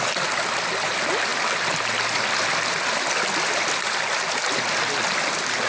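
Shallow, fast creek rushing and splashing over rocks: a steady rush of water, with a couple of small sharp clicks, one near the start and one about four seconds in.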